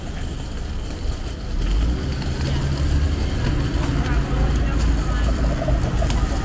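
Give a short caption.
City street traffic: cars and buses running along the road.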